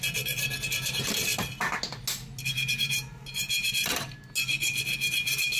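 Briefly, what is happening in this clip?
Hand file rasping with rapid back-and-forth strokes on the copper pipe stub of a refrigerator compressor, in runs broken by short pauses, with a high ringing note while the strokes run. The stub is being filed down to bright, shiny metal so the copper-to-casting joint will take the braze.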